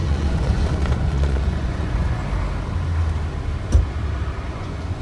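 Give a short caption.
Steady low rumble of a Nissan car driving, heard from inside the cabin, with a few light knocks and clicks scattered through it.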